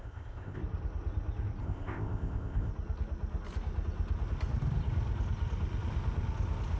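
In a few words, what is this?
motorcycle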